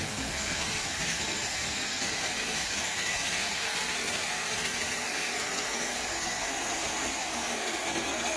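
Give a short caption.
Granite multi-blade bridge saw cutting through a granite block under water cooling: a steady, loud, high-pitched hissing grind of the large circular blade in the stone.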